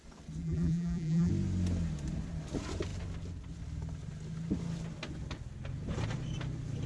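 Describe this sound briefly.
Off-road vehicle engine running at low speed and revving up and down in pulses while crawling.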